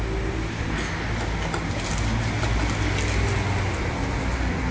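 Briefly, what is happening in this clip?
Steady road traffic noise with a low rumble.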